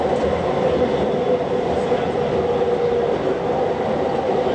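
SkyTrain metro train running at speed on its elevated guideway, heard from inside the front car: a steady rolling rumble with a linear induction motor whine that fades about three seconds in.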